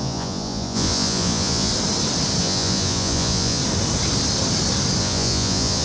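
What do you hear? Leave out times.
Steady outdoor street noise of passing traffic.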